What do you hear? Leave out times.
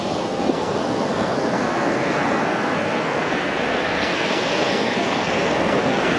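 Ocean surf breaking and washing up a sand-and-pebble beach.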